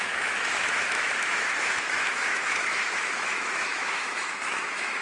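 Audience applauding: dense, steady clapping from a large crowd that eases slightly near the end.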